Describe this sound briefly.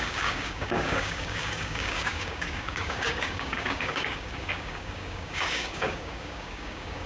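Plastic packaging bag crinkling and paper rustling as a small item is unwrapped by hand.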